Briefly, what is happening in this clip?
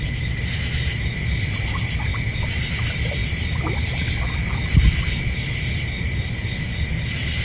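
A chorus of crickets trilling steadily and high.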